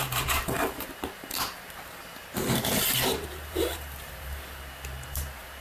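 Cardboard box being opened by hand: a few light taps and clicks, then a longer scraping rub about two and a half seconds in as the outer sleeve slides off the inner box, and a couple of soft knocks after.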